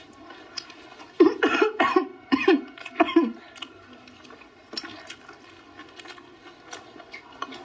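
A person coughing about five times in quick succession, starting about a second in. Fainter clicks of chewing and chopsticks come before and after.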